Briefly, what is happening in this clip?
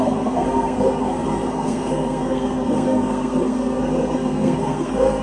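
Steady hum inside a ZiU-682G trolleybus standing still, with a few steady tones over a low even noise.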